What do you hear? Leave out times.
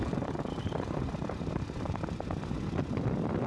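Motorcycle riding along at a steady pace, its engine running under a rush of wind on the microphone.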